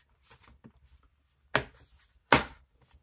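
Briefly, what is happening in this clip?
The bottom cover of a Dell Precision 3470 laptop being pressed down onto the chassis, its clips snapping into place. Five louder sharp snaps stand among quieter clicks, taps and handling noise.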